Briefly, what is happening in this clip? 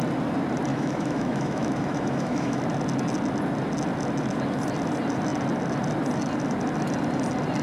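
Steady drone of an airliner in cruise heard inside the passenger cabin: even engine and air noise, deepest in the low-mid range, unchanging throughout.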